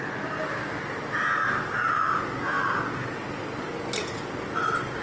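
A crow cawing: three harsh caws in a row about a second in, then one short caw near the end. A single sharp click, a metal spoon against a steel cup, comes about three and a half seconds in.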